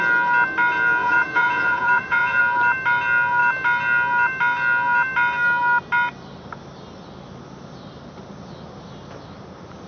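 Railroad crossing bell ringing at about two strokes a second while the gate arms lower, then cutting off suddenly about six seconds in as the gates come down.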